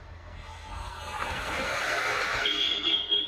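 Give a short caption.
A road vehicle passing by.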